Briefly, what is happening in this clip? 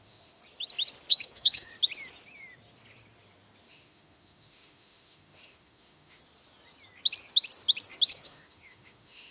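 European goldfinch singing.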